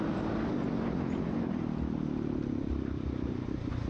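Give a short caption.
Motocross dirt bike engine heard from an onboard camera, revving up and falling back again and again as the rider works through the gears around the track.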